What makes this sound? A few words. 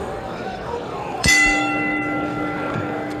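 bell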